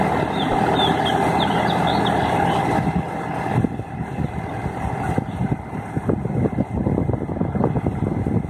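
Mahindra tractor's diesel engine running steadily as it pulls a rotary tiller through a flooded paddy field. The sound drops about three and a half seconds in and turns rougher, with irregular crackle over the engine hum.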